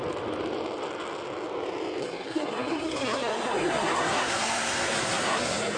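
Concorde's four Olympus 593 turbojets as it flies low overhead: loud jet noise that swells about three seconds in to its loudest as the aircraft passes, then cuts off suddenly.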